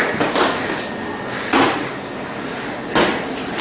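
Scattered thuds and slaps from boxing-glove sparring in a small tiled room, a few short sharp hits with the loudest a little under two seconds in.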